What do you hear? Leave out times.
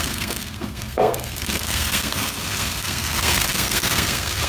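A thin plastic bag crinkling and rustling as it is pulled off an air fryer.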